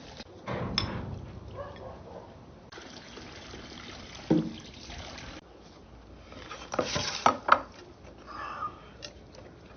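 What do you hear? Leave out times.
Cleaver cutting and scoring a whole eel on a wooden cutting board.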